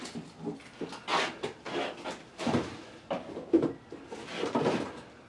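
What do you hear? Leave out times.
Objects being handled and set down.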